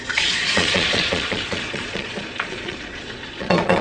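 Egg frying in a pan, sizzling most strongly in the first second or so and then easing off, with a quick run of regular strokes, about six a second, in the middle. Near the end comes a cluster of sharp taps as an egg is knocked against the counter to crack it.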